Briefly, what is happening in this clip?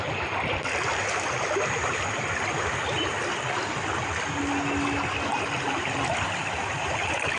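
Floodwater flowing and gurgling steadily, an even rush of moving water.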